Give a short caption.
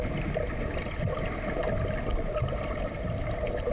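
Underwater ambience heard from below the surface.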